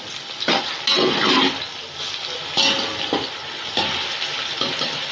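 Sliced onions and ginger-garlic paste sizzling as they fry in ghee, while a slotted metal spatula stirs them and scrapes the bottom of a large metal pot in about four strokes.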